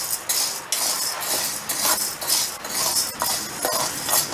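Flat metal spatula stirring and scraping sago pearls as they are dry-roasted in a metal pan. The pearls rattle against the metal in repeated strokes, about two a second.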